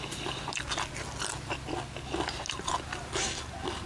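Close-up crunchy chewing of a mouthful of crispy-skinned duck larb and raw vegetables, with irregular crunches and wet mouth clicks.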